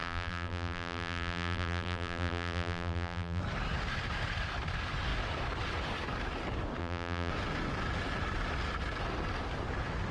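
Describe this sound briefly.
Skis running and scraping over hard-packed piste snow during a fast descent, under a steady rush of wind on the microphone. The noise dips briefly several times.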